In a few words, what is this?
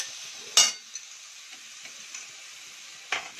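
frying food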